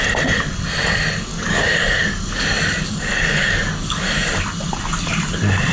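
White Shiba Inu eating from a stainless-steel bowl: rhythmic noisy swells a little more than once a second, with a few light clicks.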